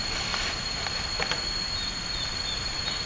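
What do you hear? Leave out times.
A steady, high-pitched drone of forest insects with a thin, unbroken whistling tone under it. A few light clicks fall over it.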